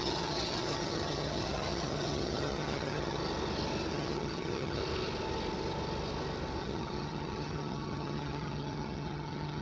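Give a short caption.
Diesel freight train running past.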